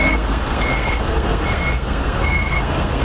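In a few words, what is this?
airplane engine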